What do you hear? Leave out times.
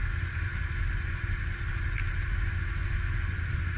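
Can-Am ATV engine running steadily at low revs.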